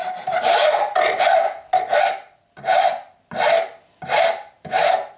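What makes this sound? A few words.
wood file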